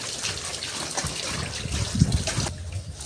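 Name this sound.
water splashing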